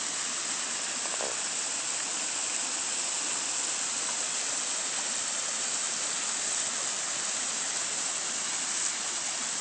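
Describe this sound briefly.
Small forest stream spilling over rocks in a little waterfall.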